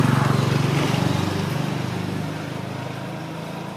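Engine of a passing motor vehicle, a low drone loudest about the first second and slowly fading away.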